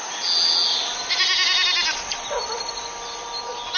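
A goat bleating twice, a quavering, rapidly pulsing call about a second in and again at the very end. A brief high whistle comes before it, about half a second in.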